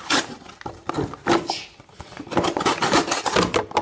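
Small kitchen knife sawing through an empty cardboard juice carton: irregular crackling, scraping cuts, a few spaced ones at first, then coming thick and fast in the second half.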